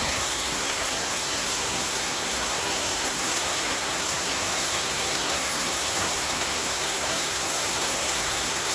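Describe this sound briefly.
Steady rain falling on clay roof tiles and into a swimming pool, an even hiss of drops and splashes.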